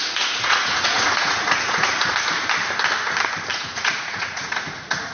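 Audience applauding, a dense patter of clapping that slowly fades away over the last couple of seconds.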